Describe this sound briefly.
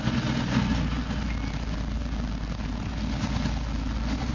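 A 4x4's engine running at low speed, heard from inside the cab as it drives over a rough, muddy woodland track, a steady low rumble with scattered short clicks and knocks.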